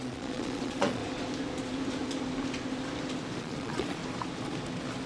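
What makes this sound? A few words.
deep frying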